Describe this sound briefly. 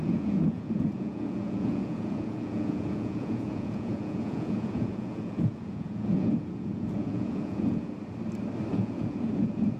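Steady low rumble of tyres and engine heard inside a car cruising on a highway, with a few brief thumps from bumps in the road surface.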